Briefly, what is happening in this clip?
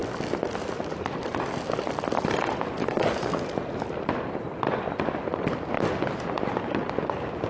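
Fireworks display.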